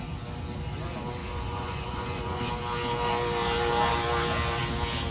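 Radio-controlled scale model patrol boat's motor whining steadily as the boat runs past, growing louder to a peak about three and a half seconds in, then fading.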